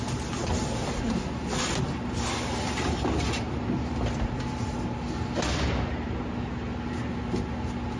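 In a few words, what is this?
metal clanks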